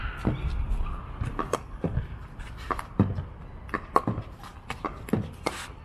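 Pickleball being played: repeated sharp pops of paddles hitting the plastic ball and of the ball bouncing on the court, several a second at an uneven pace.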